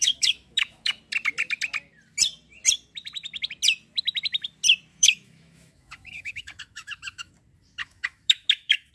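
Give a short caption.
Caged kecial kombo songbird singing in full voice: a long run of short, fast, high trilled phrases with brief pauses between them.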